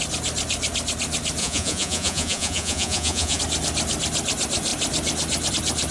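Light helicopter running on the ground: a steady engine drone with a fast, even chopping pulse of about ten beats a second, growing slightly louder toward the end.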